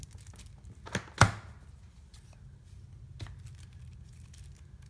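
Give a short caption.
Plastic wrapping on a deck of game cards being picked at and torn open.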